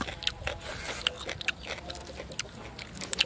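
Close mouth sounds of a man chewing: irregular wet smacks and clicks of lips and tongue, a few each second. Near the end a rooster starts to crow.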